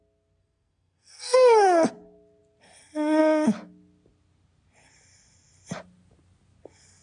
dog crying
animal, dog, whimper, whine, yelp